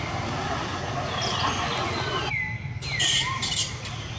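Outdoor ambience: a steady hiss of insects, with several short calls that fall in pitch and two brief, sharp high chirps a little over three seconds in.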